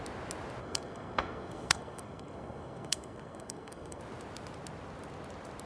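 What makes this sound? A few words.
clicks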